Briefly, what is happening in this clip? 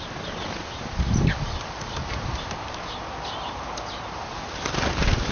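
Small birds chirping and calling in short, high notes.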